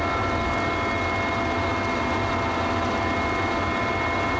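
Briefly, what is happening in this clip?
Helicopter in flight heard from on board: a steady, loud mix of rotor and engine rumble with a constant high turbine and gearbox whine.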